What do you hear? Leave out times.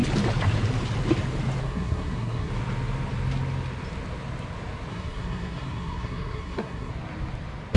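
A small fibreglass boat floating off its trailer at a launch ramp.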